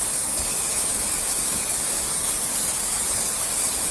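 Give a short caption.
Water pouring over the lip of a small concrete weir into a channel: a steady rushing with a bright hiss.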